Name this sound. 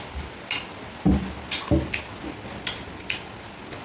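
fruit peeling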